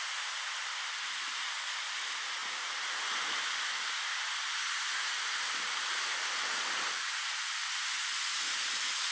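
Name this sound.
ocean surf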